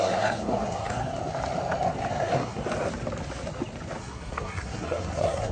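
A pack of street dogs crowding in to be fed, whining over one another in two long stretches, with scuffling and small knocks of bowls and paws on gravel.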